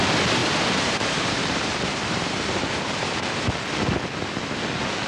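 Steady rushing noise of city street traffic, starting abruptly and holding even, with a few faint low thumps around the middle.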